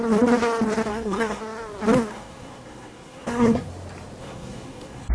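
A buzzing drone whose pitch wavers, loud at first and fading over about two seconds, broken by a brief sharp sound about two seconds in and a short burst about three and a half seconds in.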